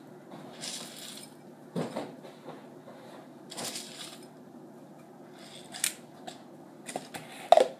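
Dry granola shaken out of a plastic jar into a glass, heard as soft rustling pours and scattered light clicks, with a few louder clicks near the end.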